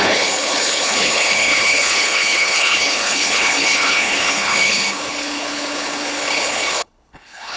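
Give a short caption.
Makita plunge track saw cutting plywood along its guide rail, with a small homemade battery-powered vacuum cleaner running as its dust extractor.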